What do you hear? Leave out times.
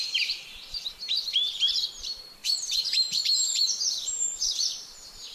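Several birds singing and calling together, a dense run of chirps, short trills and quick repeated notes.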